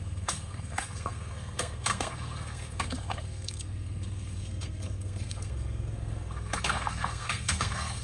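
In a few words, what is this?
car tyre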